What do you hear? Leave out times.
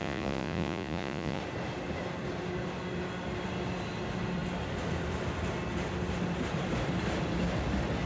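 Autorack freight cars rolling past close by: steel wheels running on the rails, a steady, loud rolling noise with a low hum running through it.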